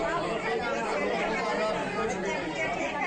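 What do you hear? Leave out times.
Lively chatter: several people talking over one another at once, no single voice standing out.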